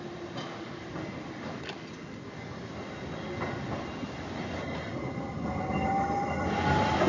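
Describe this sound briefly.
Hankai Tramway Mo 601-type streetcar pulling away and passing close by. A whine rises in pitch as it gathers speed, and its wheels clatter on the rails at the loudest point.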